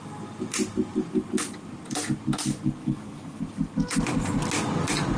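Kitchen knife chopping green bell pepper on a plastic cutting board: a run of sharp, irregularly spaced taps, about nine strikes, as the blade hits the board.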